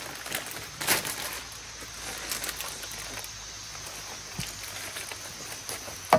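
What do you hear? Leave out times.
Spoon stirring soap into a small cup of liquid: faint scraping and rustling.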